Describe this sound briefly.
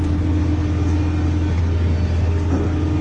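New Holland tractor engine running steadily under load, heard from inside the cab: an even drone with a constant low hum and no change in revs.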